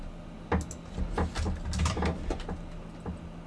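Computer keyboard typing: scattered, irregular keystrokes over a faint steady low hum.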